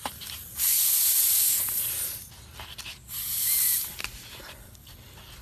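Pressurised gas from a vinegar and baking soda reaction hissing out of a plastic water bottle as its screw cap is loosened. There is a loud hiss for about a second and a half, then a shorter second hiss.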